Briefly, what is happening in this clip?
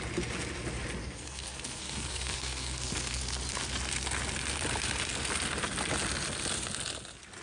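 Garden wagon loaded with firewood rolling over gravel, its wheels crunching and rattling on the stones together with footsteps on gravel.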